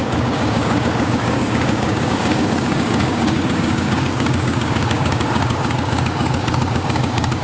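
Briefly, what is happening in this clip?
Harley-Davidson Softail Slim (FXS) V-twin idling steadily through a Bassani aftermarket exhaust, in an even stream of exhaust pulses.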